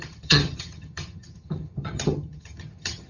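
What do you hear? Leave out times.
Wood being loaded into a lit wood-burning stove: irregular knocks and clatter of logs and kindling against the firebox.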